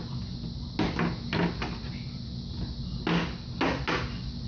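Small plastic Play-Doh tubs and lids knocking and clicking as they are handled: a cluster of four knocks about a second in, then three sharper ones a little past three seconds, the first of these the loudest.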